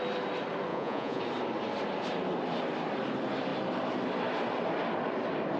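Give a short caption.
Steady, loud jet noise of a Kawasaki C-1 transport's two turbofan engines climbing out just after takeoff.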